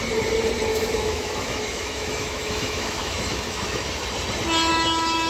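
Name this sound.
passenger train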